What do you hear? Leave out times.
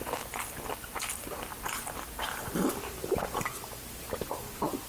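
Close-up eating sounds: crispy fried pork and cucumber being bitten and chewed.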